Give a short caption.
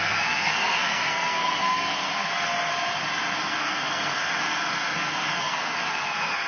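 Electric blender motor running, grinding soaked fava beans with greens and onion into ta'ameya (falafel) paste.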